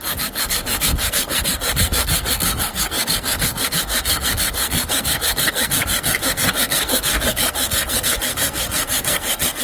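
Hand saw cutting through a branch of firewood in quick, even back-and-forth strokes, about five a second.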